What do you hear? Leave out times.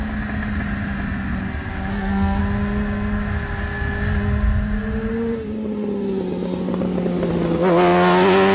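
Sportbike engine at speed on a race track. First heard on board over heavy wind rush.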